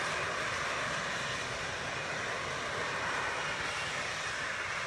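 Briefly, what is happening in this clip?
Lockheed Martin F-35B Lightning II hovering, its F135 jet engine and shaft-driven lift fan running in a loud, steady roar.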